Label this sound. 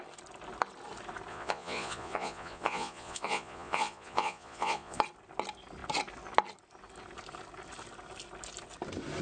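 frying pan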